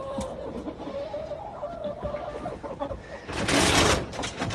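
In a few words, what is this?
chicken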